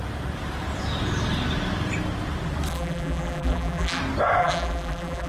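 One short, sudden animal call about four and a half seconds in. Earlier, faint thin whistled bird notes sound over a quiet outdoor background.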